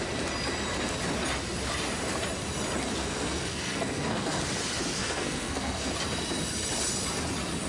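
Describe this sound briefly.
Freight train cars rolling past close by: a steady rumble of steel wheels on rail with scattered clicks over the rail joints.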